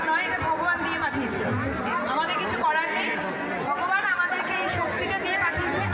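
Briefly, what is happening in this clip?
Crowd chatter: many voices talking at once and overlapping, loud and steady.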